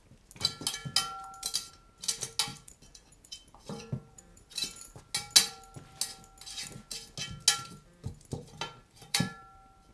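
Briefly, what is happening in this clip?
A dog's paws and claws knocking and scraping in a metal roasting pan, the pan ringing briefly after each knock.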